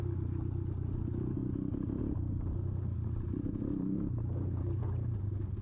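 A 1991 Honda XR200R's air-cooled single-cylinder four-stroke engine running while being ridden. The engine note falls off briefly about two-thirds of the way in, then picks back up.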